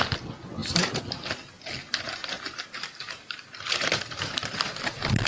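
White kraft-paper bouquet holder rustling and crinkling in the hands as a bunch of flowers is pushed into it, with quick irregular crackles.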